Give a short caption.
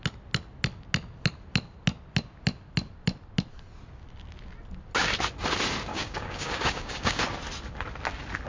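A hammer driving steel tent pegs into gravel.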